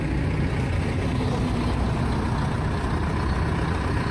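Shibaura V52 tractor engine idling steadily with a low, even hum.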